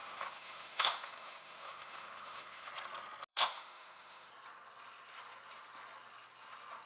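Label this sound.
automaton mechanism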